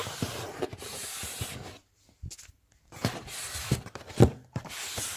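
Handling noise from the Blu-ray player being turned around on a tabletop: rubbing and scraping in two stretches, with a few light knocks, the loudest about four seconds in.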